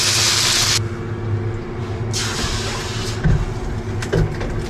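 Pen shell (tairagi) meat sautéing in butter in a frying pan, sizzling loudly for about a second before cutting off suddenly. Then comes a steady low hum, a brief softer hiss, and two light knocks.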